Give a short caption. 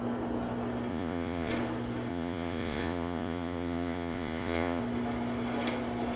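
Drill press running steadily, its bit boring into a wooden 2x4 block: an even motor hum with cutting noise and a few faint ticks.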